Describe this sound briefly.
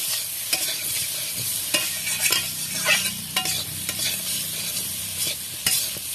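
Diced taro and potato sizzling in hot oil in a metal kadai, stirred with a flat metal spatula that scrapes and taps against the pan again and again. The vegetables are being fried with salt and turmeric.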